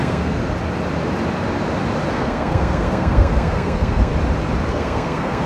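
Steady outdoor background noise, a constant hiss with a low rumble that swells briefly about three seconds in.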